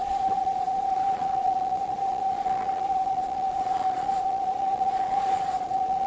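A metal detector's steady, high threshold tone runs unbroken, with faint scrapes and ticks of hand digging in stony soil underneath it.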